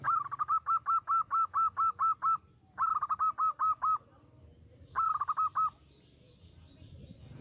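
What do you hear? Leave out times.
Female zebra dove (perkutut) lure call.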